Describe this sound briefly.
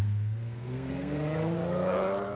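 Several car engines revving and accelerating past one after another.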